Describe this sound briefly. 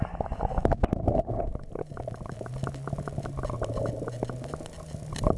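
Water bubbling and gurgling around a drone that has crashed into water, heard muffled from under the surface, with many small clicks and knocks.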